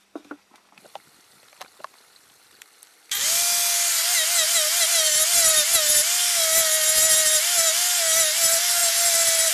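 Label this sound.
hacksaw, angle grinder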